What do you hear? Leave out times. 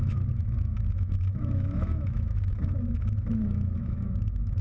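CF Moto Gladiator X8 ATV's V-twin engine running under load as the quad drives over grass and gravel, its pitch rising and falling with the throttle.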